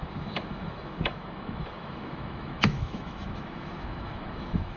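Old weatherstrip retaining clips being worked out of a car's rear door: a few sharp clicks over handling rumble, the loudest about three seconds in.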